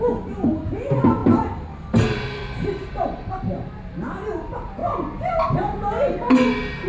Buddhist Temple, Luzhou District, New Taipei City - Taiwanese Opera
Outdoor Taiwanese Opera, Standing close to the drums, Binaural recordings, Sony PCM D50 + Soundman OKM II